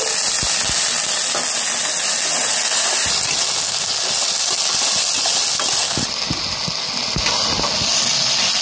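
Diced raw potatoes sizzling as they hit hot oil with onion and chilli in a pan, then being stirred, the spatula clicking and scraping against the pan.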